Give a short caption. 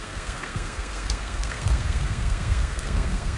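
Steady rain falling on wet gravel ground, with scattered ticks of single drops.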